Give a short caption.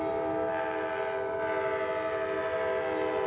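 Amtrak GE P42DC locomotive's multi-chime air horn blowing a chord in a series of long blasts with short breaks between them as the train approaches and passes. A low rumble of the train runs underneath.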